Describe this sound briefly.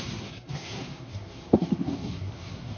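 Damp sand-cement mortar being dropped and scraped along a long metal-railed form on a work table: rubbing and scraping with a few sharp knocks, over a low hum that comes and goes.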